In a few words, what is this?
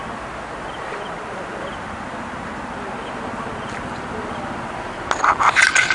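grass rustling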